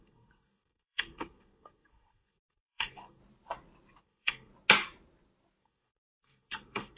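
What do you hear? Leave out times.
Close-up chewing of crisp fresh vegetables and larb.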